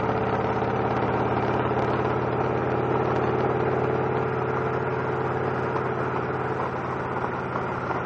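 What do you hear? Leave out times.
Victory Cross Roads motorcycle's V-twin engine running under way at road speed, with a steady rush of wind and road noise.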